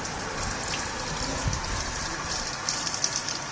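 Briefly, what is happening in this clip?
Water gushing steadily from the taps of a newly opened well, with people's voices in the background.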